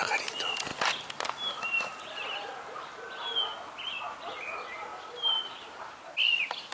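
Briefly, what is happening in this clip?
Small songbirds chirping and singing before dawn, many short quick calls one after another in an early-morning chorus.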